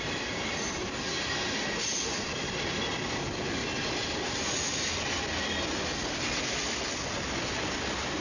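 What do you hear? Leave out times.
CSX freight train of open-top hopper cars rolling past close by, steel wheels clattering over the rails.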